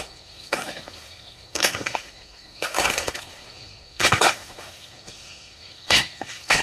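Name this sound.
chopping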